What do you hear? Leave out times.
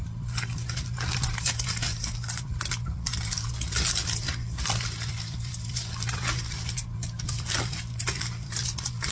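Thin plastic Halloween treat bags crinkling and rustling in irregular crackles as they are unpacked and handled, over a steady low hum.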